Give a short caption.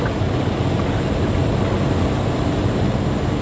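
A steady rushing noise with no clear pitch or rhythm, slowly growing louder.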